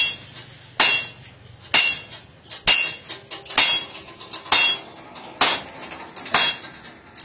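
Blacksmith's hammer striking a red-hot 12 mm steel rod on a steel block, forging its head. The blows come in a steady rhythm of about one a second, ten in all, each with a short metallic ring.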